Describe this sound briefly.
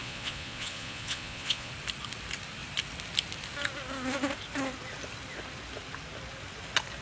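Forest ambience: insects buzzing over a steady hiss.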